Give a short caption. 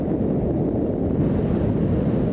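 Wind rushing over the camera microphone in flight under a tandem paraglider.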